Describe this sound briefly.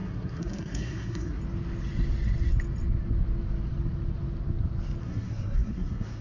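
Strong wind buffeting the microphone.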